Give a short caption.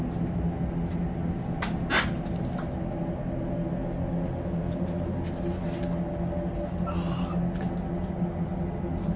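Steady low droning hum made of several held tones, with a few sharp clicks and knocks.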